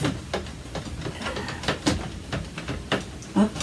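Hard plastic dollhouse parts being handled and pressed into place, giving a scattering of light, irregular clicks and knocks.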